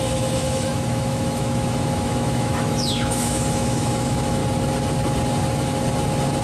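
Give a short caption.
Holz-Her Dynestic 7532 CNC router running, a steady whirring hum with several held tones.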